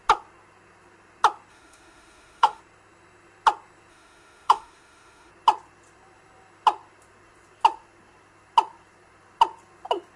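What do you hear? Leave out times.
A recorded fowl ('gà') lure call played through a bird-trapping amplifier's loudspeaker.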